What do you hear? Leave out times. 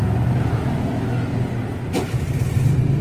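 Road traffic.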